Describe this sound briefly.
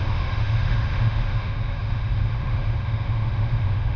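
Mercedes-Benz C280's engine running hard at track speed, heard from inside the cabin over a heavy, steady rumble of road and wind noise.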